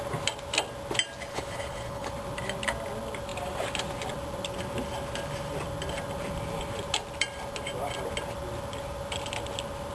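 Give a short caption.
Socket ratchet clicking in short runs as flywheel bolts are snugged down onto a Chevy small-block 350's crankshaft, ahead of torquing, with light metal clinks of the tool. A steady faint hum runs underneath.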